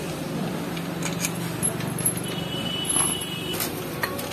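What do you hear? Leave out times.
Scattered metallic clicks and clinks of a spanner on a Bajaj Pulsar NS125's clutch release arm and its fittings, over a steady low background noise.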